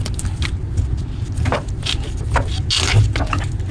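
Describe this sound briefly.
A rubber V-belt being worked off a blower pulley by hand: scattered knocks, clicks and rubbing against the pulley and sheet-metal fan housing, over a steady low hum.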